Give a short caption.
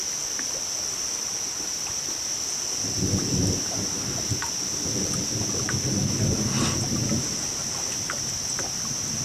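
A steady chorus of crickets trilling in the dark.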